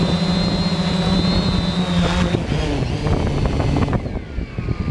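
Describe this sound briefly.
Electric multirotor drone's motors and propellers, heard from its onboard camera.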